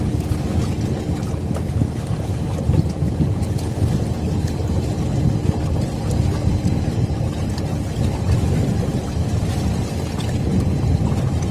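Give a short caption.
Rough water lapping and splashing at the shore, with wind buffeting the microphone.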